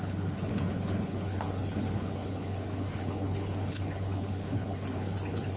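Hands pulling apart a torch ginger fruit head, with a few faint clicks and squishes as the pods are pried off. Underneath runs a steady low hum with a thin high whine.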